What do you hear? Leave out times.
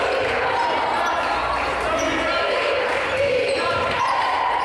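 Basketball game noise in a gymnasium: spectators' voices and shouts mixed together and echoing, with a basketball bouncing on the hardwood court.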